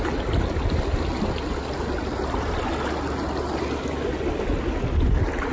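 River water running steadily over a shallow, rocky bed, with a brief low bump about four and a half seconds in.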